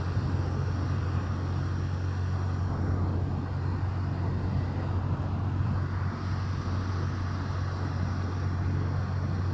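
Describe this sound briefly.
Motorcycle engine running at a steady cruise, with road and wind noise.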